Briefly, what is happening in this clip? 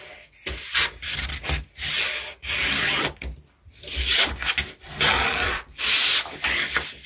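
Sheet of coloured paper rustling and rubbing as hands fold it in half lengthwise and run along the fold to crease it, in a string of irregular rubbing strokes.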